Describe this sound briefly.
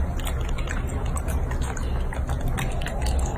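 Macaques chewing and smacking on soft canned fruit close to the microphone: a run of short wet clicks over a steady low rumble.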